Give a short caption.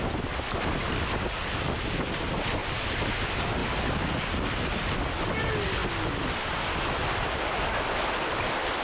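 Rushing whitewater of river rapids around a canoe, a loud, steady roar of water, with wind buffeting the microphone.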